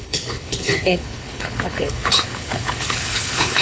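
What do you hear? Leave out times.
Seasoned goat meat tipped into hot curry in a cast-iron pot and stirred with a metal spoon: scattered clicks and scrapes of spoon and meat against the pot.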